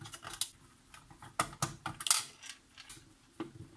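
Light, irregular clicks and taps of hands handling small circuit boards, plastic connectors and wiring inside a cassette multitrack recorder's case, the sharpest click a little past the middle.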